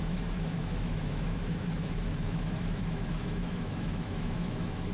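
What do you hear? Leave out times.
A steady low hum.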